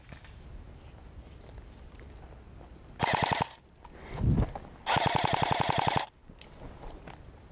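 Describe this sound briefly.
Airsoft M4A1 rifle replica firing on full auto.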